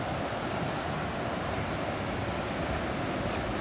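Ocean surf heard as a steady, even rushing noise, with no single wave standing out.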